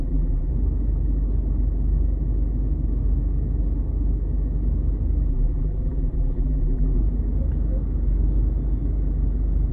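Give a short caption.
Rear-loader garbage truck's diesel engine idling, a steady low rumble.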